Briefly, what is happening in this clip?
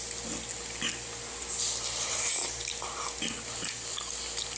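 Eating sounds: a plastic spoon clinking and scraping in a ceramic mug of hot soup, with wet mouth sounds and slurps, in scattered short clicks over a steady low hum.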